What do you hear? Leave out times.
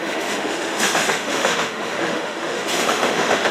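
Freight train cars (covered hoppers, lumber flatcars, boxcars) rolling past at speed: a steady rumble of steel wheels on rail with irregular clickety-clack over the rail joints. There is a faint high wheel squeal at times.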